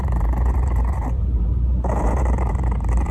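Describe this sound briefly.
Bulldog puppy growling: two long, rough growls.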